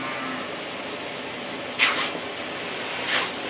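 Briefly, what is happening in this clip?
Pop-up lawn sprinkler hissing steadily as it sprays, with about five short, louder bursts of spray as a dachshund snaps at the water jet.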